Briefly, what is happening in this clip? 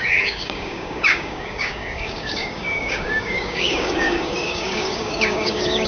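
A buzzing insect, most likely a fly, droning with a wavering pitch.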